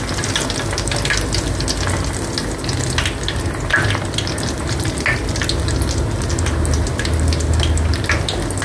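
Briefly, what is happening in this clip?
Split roasted gram frying in hot oil inside a wire-mesh strainer, stirred with a metal spoon.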